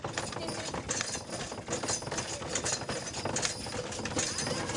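A horse-drawn cart on the move: the horse's hooves clip-clopping amid the steady clatter and rattle of the cart's wheels and fittings.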